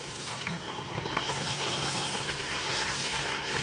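A disc of urad dal puri dough deep-frying in hot oil in a karahi: the sizzle builds over the first second or two as it goes in, then holds steady with small crackles.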